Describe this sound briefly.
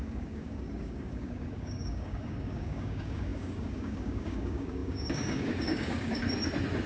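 Scania R450 tractor unit's 13-litre inline-six diesel idling with a steady low rumble.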